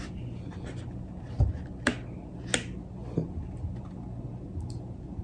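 A quiet room with a soft low thump, then two sharp clicks about half a second apart and a few fainter clicks after.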